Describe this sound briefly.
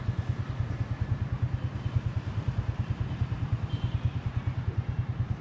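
Road traffic.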